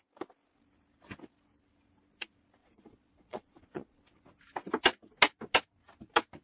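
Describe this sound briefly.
Manual staple gun snapping staples through plastic tarp into wood, in quick groups of single sharp shots.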